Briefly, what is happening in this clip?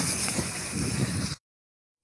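Wind buffeting an action camera's microphone and mountain bike tyres rumbling over a dirt trail during a descent, with scattered small knocks from the bike. The rumble eases a little.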